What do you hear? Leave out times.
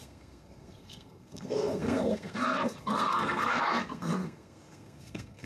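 Two young puppies play-fighting and growling at each other, in two spells.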